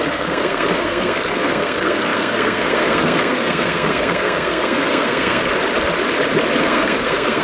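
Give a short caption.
A river flowing fast over broken, rippling shallows: a steady, even rush of water.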